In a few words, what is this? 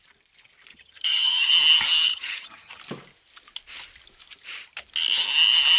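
fishing reel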